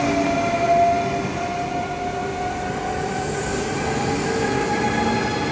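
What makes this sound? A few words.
electric train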